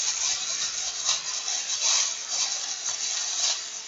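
Clear plastic bag crinkling and rustling in the hands as chopsticks pick food out of it, in irregular bursts.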